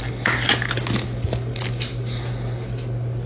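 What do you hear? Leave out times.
Trading cards being handled and slid into plastic penny sleeves and rigid toploaders.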